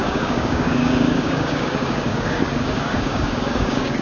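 An engine idling with a steady low hum that holds an even pitch.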